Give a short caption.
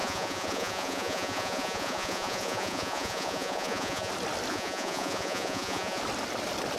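Steady rush of a shallow rocky stream, water running over stones.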